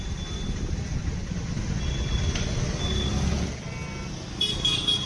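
Low rumble of passing road traffic, fading about four seconds in.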